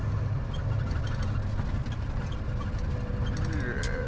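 Semi-truck's diesel engine running steadily under way, a low drone heard from inside the cab with road noise, with faint ticking about twice a second and one sharp click near the end.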